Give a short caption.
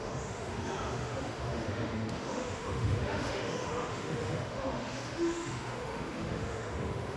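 Electric RC touring cars racing on an indoor carpet track: their brushless motors give short high whines that rise in pitch again and again as the cars accelerate, about a dozen times. The whines sit over a steady background of voices and hall noise.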